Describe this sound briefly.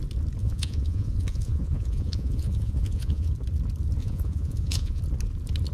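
Wood fire burning in a fireplace: a steady low rumble with irregular sharp crackles and pops from the burning logs.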